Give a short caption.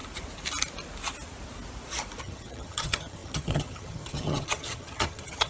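Scissors snipping craft paper into small pieces: faint, irregular snips and clicks, with a soft thump on the table a little before the midpoint.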